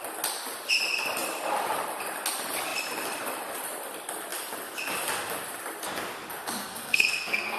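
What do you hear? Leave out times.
Celluloid-type table tennis balls struck hard and fast by a paddle and bouncing on the table.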